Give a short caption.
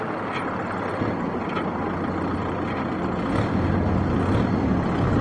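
Kubota tractor's diesel engine running under load as it drags a trailer through a muddy rice field.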